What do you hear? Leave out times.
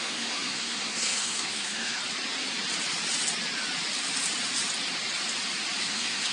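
Short-beaked echidna rustling and scratching in dry leaf-litter mulch as it forages for ants: a few faint crackles.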